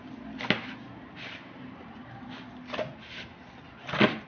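Hands kneading a firm, oiled wheat-flour dough in a plastic bowl: soft pressing and squishing with a few short knocks, the loudest near the end, over a faint steady hum.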